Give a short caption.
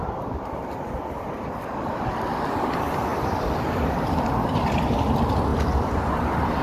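A motor vehicle's engine drone over outdoor background noise.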